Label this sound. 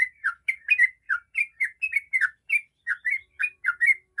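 bulbul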